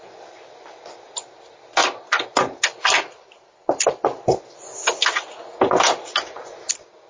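About a dozen sharp knocks and clatters come in irregular clusters from about one and a half seconds in, over the faint steady hiss of a doorbell camera's microphone.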